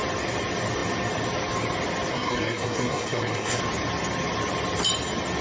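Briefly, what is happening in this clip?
Hydraulic briquetting press for metal shavings running, with a steady hum from its hydraulic pump unit.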